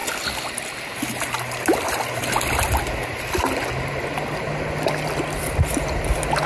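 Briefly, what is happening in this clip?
Shallow creek water running steadily, with scattered small clicks and splashes as a hooked trout is handled at the water's edge.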